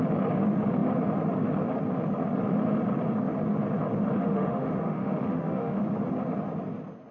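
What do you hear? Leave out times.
Rocket engine of a Jupiter missile firing at launch.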